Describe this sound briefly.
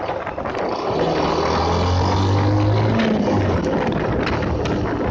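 Bajaj Pulsar motorcycle's single-cylinder engine running under way.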